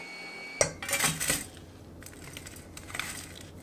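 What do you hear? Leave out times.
A small food processor's motor spins up with a rising whine that levels off, mixing biscuit crumbs with melted butter.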